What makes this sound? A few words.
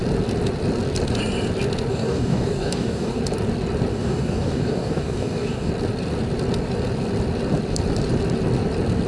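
wind noise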